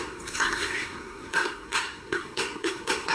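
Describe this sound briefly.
A metal spoon clinks and scrapes against a ceramic mixing bowl while stirring thick chocolate cake batter, with irregular sharp clinks.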